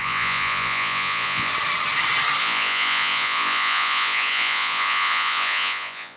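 A VEX EDR robot's small electric drive motors and gearing give a loud, steady high-pitched whine as it drives through a 90-degree turn, overshooting and swinging back around the new heading. The whine starts abruptly and cuts off at the end.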